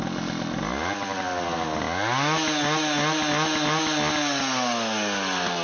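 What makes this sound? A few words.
moped engine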